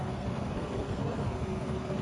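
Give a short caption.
Steady low hum and rumble of running machinery, with a few faint clicks from a phone circuit board being handled.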